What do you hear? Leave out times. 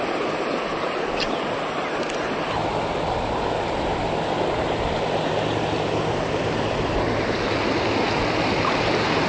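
Creek water rushing over shallow rocky riffles and small rapids.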